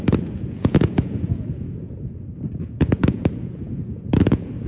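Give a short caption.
Aerial fireworks shells bursting one after another.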